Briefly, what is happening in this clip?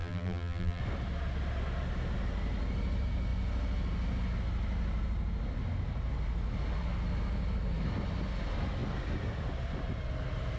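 A car driving: a steady low rumble of engine and road noise, with faint engine tones that shift in pitch.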